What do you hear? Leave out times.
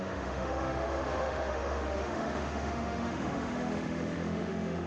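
Motor vehicles passing on a road with engines running.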